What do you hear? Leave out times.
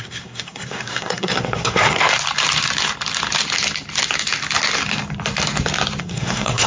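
Paper die-cut cards rustling, sliding and crackling as they are handled and shuffled in the hands, with many small clicks.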